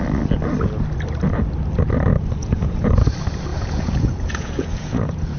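Wind rumbling on a body-worn camera's microphone, with irregular rustling and light knocks from handling.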